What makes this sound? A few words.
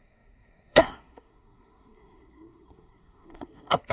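airsoft rifle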